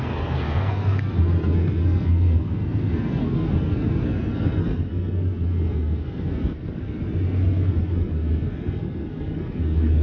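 Wind rushing into a moving car through an open window, with heavy low buffeting on the microphone that swells and eases in uneven gusts, over road noise.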